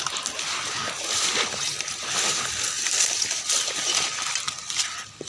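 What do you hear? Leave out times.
Dry leaf litter and brittle undergrowth rustling and crackling irregularly with many small snaps, as someone moves through and handles the dry brush.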